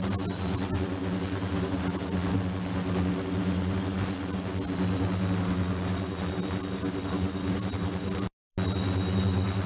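Ultrasonic tank running with its water agitated: a steady hum with even overtones under a high hiss. It cuts out for an instant near the end.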